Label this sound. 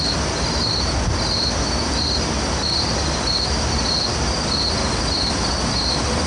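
cricket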